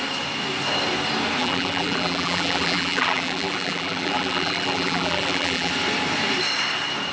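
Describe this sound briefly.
Brewery packaging-line conveyors and machinery running: a steady, dense clatter with a thin, steady high whine through it.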